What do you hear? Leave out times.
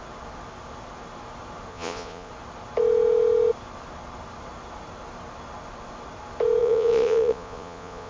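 Outgoing phone call's ringback tone through the phone's speaker.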